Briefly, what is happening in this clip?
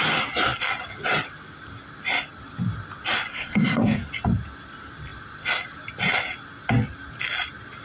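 Wooden spoon stirring herbs in water in a metal saucepan.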